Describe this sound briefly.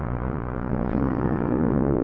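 A Honda ADV 150 scooter's single-cylinder engine running as it is ridden slowly in heavy traffic, under a steady rushing noise of the ride and the surrounding vehicles that gets slowly louder.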